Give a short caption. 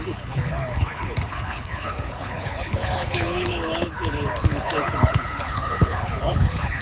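Voices of players and people around the field talking and calling, not close enough to make out, over a low rumble, with a few sharp knocks.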